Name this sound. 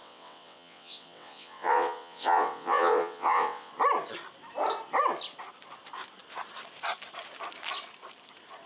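dog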